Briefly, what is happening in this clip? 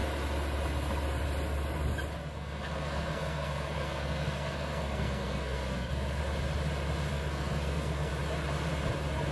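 CAT D5K XL crawler bulldozer's diesel engine running steadily under load as the dozer pushes a mound of soil.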